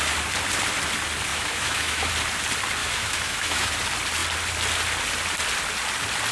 Norrmalm, Stockholm, Suecia - Maskrosbollen fontän
So de l'aigua a la font.
Sound of the water in the fountain.
Sonido de agua en la fuente.